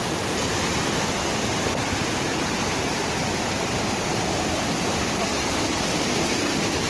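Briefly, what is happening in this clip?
Shallow, boulder-strewn river rushing over rapids, a steady wash of water noise.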